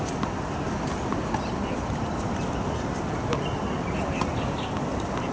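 A few faint, irregularly spaced knocks of tennis balls being struck and bounced on hard courts, over steady outdoor background noise.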